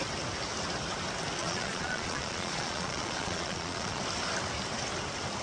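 Fast mountain creek rushing over rocks in small rapids, a steady even rush of water.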